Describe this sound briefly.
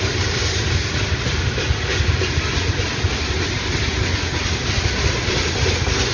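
Loaded freight cars of a Florida East Coast rock train rolling past: a steady low rumble of steel wheels on the rails, with faint clicking throughout.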